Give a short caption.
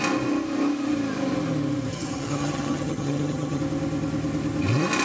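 A 2013 Dodge Charger R/T's 5.7-litre Hemi V8 with its mufflers deleted, heard at the tailpipes. It idles steadily.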